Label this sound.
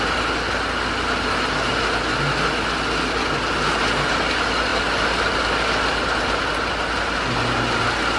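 rain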